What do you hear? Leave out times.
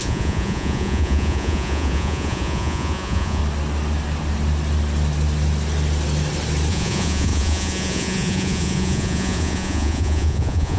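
Irish Rail Class 2600 diesel multiple unit standing at the platform, its underfloor diesel engines running steadily.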